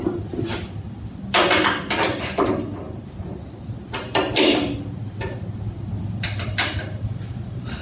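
Socket wrench tightening bolts on top of an Ingersoll garden tractor engine: scattered metal clicks and clanks, the loudest about four seconds in.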